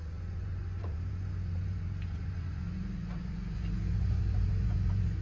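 Backhoe engine running: a steady low rumble that swells and shifts pitch about three and a half seconds in, then eases back near the end.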